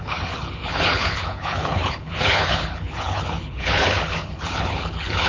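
Magnesium hand float scraping over wet concrete along the slab's form edge in repeated strokes, about one every one and a half seconds, with a steady low hum underneath.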